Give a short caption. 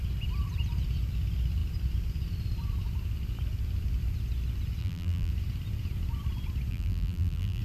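Steady low outdoor rumble with faint, scattered bird chirps.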